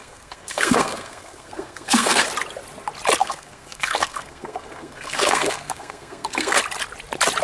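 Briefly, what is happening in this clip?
Small lake waves lapping against rocks.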